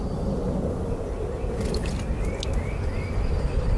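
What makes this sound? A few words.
songbirds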